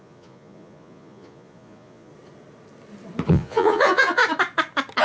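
A cat getting off a sofa: a heavy thump about three and a half seconds in, then a couple of seconds of quick scuffling and rustling. Before that, only faint regular ticking.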